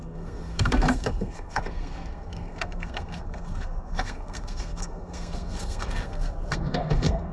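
Scattered clicks, taps and scrapes of hands working with small parts and tools, over a low steady hum.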